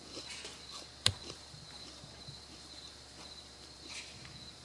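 Muffled hoofbeats of a mare moving on soft arena dirt, with a steady high-pitched tone underneath and one sharp click about a second in.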